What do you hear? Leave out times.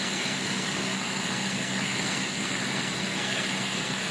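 Cabin noise of a light propeller airplane in cruise flight: the engine and propeller drone steadily and unchanging, heard from inside the cabin.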